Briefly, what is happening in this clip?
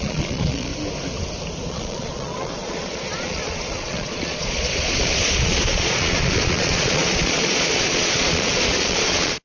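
Small waves breaking and washing in over a shallow beach, with wind buffeting the microphone in low, uneven gusts.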